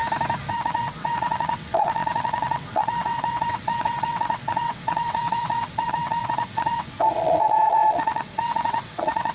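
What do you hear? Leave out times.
Fast Morse code (CW) from an amateur radio transceiver: a tone near 1 kHz keyed rapidly in dots and dashes as the operator sends on a hand key.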